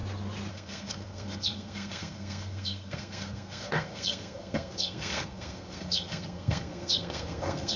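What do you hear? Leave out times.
Hands working and rounding a ball of bread dough on a wooden table.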